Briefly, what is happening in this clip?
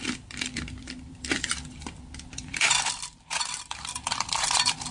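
Scissors snipping open rubber balloons, and small plastic beads and foam beads spilling out of them into a glass dish of foamy slime base, heard as a series of separate short noisy bursts with a few sharp clicks.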